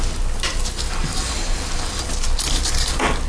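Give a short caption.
Forks clinking now and then against plates and a serving dish during a meal.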